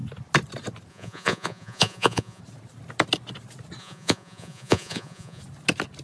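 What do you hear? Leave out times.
Stones clacking and knocking against each other as rocks are set and shifted on a dry-stone wall.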